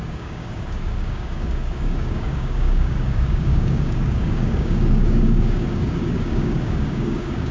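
Rolling thunder from a close lightning strike: a low rumble that swells about three seconds in and again around five seconds in, then slowly dies down.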